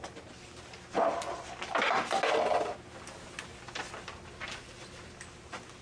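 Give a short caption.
A few short bursts of voice.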